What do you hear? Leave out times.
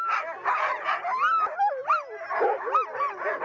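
A team of sled dogs in harness barking, yipping and whining all at once: many overlapping voices with yelps that slide up and down in pitch, the excited clamour of sled dogs eager to run.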